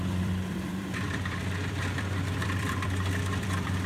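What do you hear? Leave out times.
Kubota rice combine harvester's diesel engine running steadily under load while it harvests, a continuous low drone.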